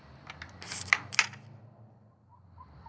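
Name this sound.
chicken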